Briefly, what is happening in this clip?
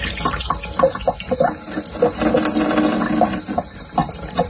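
A thin stream of tap water running from a kitchen faucet into a sink, with irregular splashes and ticks.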